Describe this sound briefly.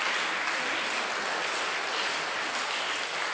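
Concert audience applauding steadily.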